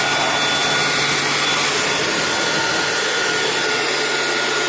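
Polymake 400 W handheld electric air blower running at high speed: a steady rush of air with the motor's whine over it, easing slightly after about two seconds.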